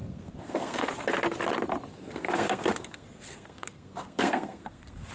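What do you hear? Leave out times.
Rummaging by hand through rubbish in dry grass: irregular crackling and crunching of dry grass stems and plastic sacks as broken plastic and metal debris is shifted, with a few sharp clicks later on.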